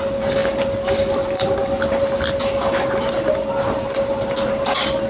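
Fingers mixing and squeezing wet curry rice on a plate: soft sticky squishes and clicks, with mouth-smacking chewing, and one louder smack about four and a half seconds in. A steady hum sits underneath.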